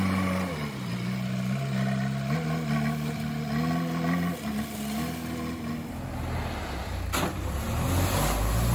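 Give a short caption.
Diesel engine of a JCB 3DX backhoe loader running under load, its pitch dropping and rising again several times as the throttle is worked while the machine drives and handles its front loader bucket.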